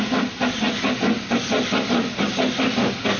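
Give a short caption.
C2 class 0-8-0 narrow-gauge steam locomotive approaching.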